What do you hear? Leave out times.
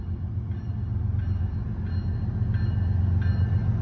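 CSX diesel freight locomotives passing close by, engines rumbling, their air horn sounding a chord of several notes.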